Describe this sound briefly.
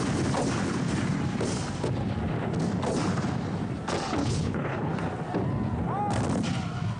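Black-powder battle firing.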